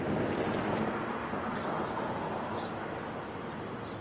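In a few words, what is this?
crossing bell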